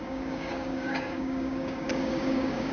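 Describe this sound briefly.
Steady electrical hum from a CO2 flux-cored (FCAW) welding machine, with several short crackling arc bursts as steel plates are tack-welded.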